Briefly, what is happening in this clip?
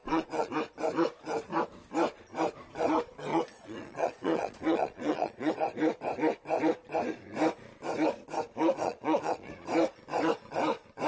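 Bakarwal dogs barking.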